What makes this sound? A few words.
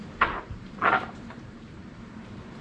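knock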